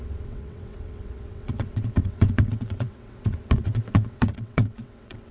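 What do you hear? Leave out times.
Typing on a computer keyboard.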